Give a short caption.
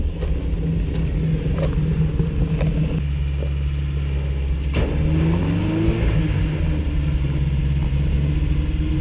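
Lifted Toyota pickup's engine running at low revs as the truck crawls up onto concrete pipes.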